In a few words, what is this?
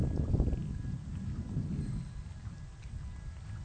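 wind noise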